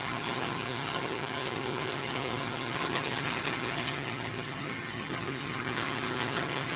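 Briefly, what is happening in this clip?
N gauge model locomotive running steadily around the track: the small electric motor and the wheels on the rails give an even mechanical hum that does not change.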